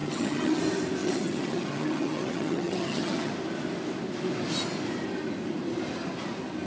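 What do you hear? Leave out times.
Double-stack intermodal freight train's well cars rolling past close by: a steady rumble of steel wheels on rail.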